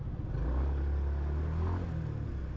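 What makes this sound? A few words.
motorcycle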